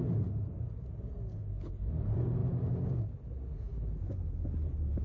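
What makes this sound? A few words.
outboard motor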